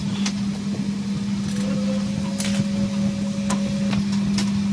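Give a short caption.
A steady low hum throughout, with a few light clicks and taps from fingers handling a phone rear camera module on a rubber repair mat.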